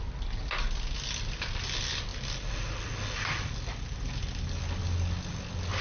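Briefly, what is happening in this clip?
Scattered metal clinks and rattles of a bicycle chain and tools while a single-speed rear wheel is set back in its dropouts to tension a chain that was too loose.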